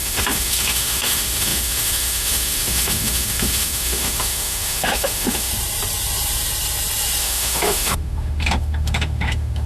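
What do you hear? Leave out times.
Diced carrots, onions and garlic sizzling as they sauté in a saucepan, stirred with a wooden spoon that scrapes and clicks against the pan.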